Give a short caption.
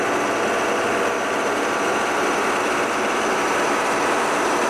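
Sea tractor's engine and drive running steadily as it wades through the sea, with water churning around its wheels; a steady loud drive noise with a faint whine.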